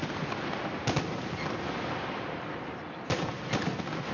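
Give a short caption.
Fireworks display.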